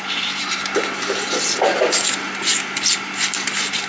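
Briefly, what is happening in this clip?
UltraFire XD-98H flashlight being twisted apart by hand.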